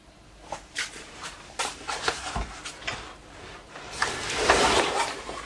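Footsteps and a few light knocks, then a longer rustling and scraping about four seconds in as backpacks are handled and pulled off a wooden shelf.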